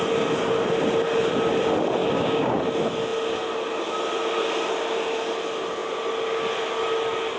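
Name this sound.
jet engine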